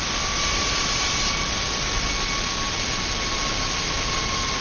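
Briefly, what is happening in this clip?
Steady hiss of static with a constant high whistling tone and a fainter tone above it, unchanging throughout.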